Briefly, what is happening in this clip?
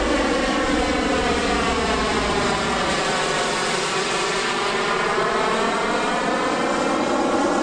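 Turbine engines of large RC Eurofighter Typhoon model jets flying past, a loud steady jet whine and rush whose tone sweeps up and down as they pass.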